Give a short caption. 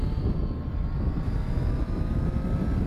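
Triumph Street Triple S 660 cc three-cylinder engine heard from the rider's helmet camera under way.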